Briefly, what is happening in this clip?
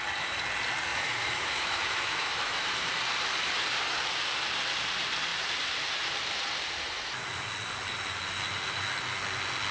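00 gauge model Flying Scotsman locomotive running on track with a rake of teak coaches.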